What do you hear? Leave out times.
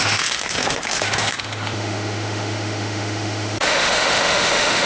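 A car tyre rolling over hard plastic toys, cracking and snapping them in about four separate bursts of sharp cracks, over the steady hum of the idling car engine.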